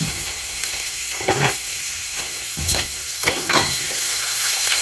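Food sizzling in a frying pan with a steady hiss, stirred now and then: several short scrapes of a utensil against the pan.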